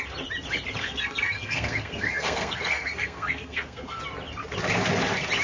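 A flock of young goslings and chicks peeping continuously, many short high calls overlapping. Two brief bursts of rustling come through, about two and a half seconds in and again near the five-second mark.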